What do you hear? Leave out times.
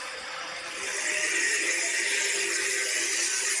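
Handheld angle grinder with a cut-off disc cutting through a 304 stainless steel rod.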